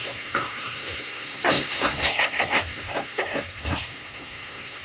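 Wooden spatula stirring thick masala in a metal kadhai. There is a sharp knock against the pan about one and a half seconds in, then a quick run of scraping strokes for about two seconds, over a faint sizzle of the frying paste.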